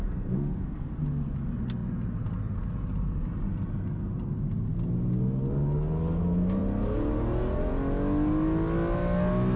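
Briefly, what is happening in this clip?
BMW E46 M3's S54 straight-six, fitted with an Eventuri intake and a Status Gruppe muffler, heard from inside the cabin under hard acceleration.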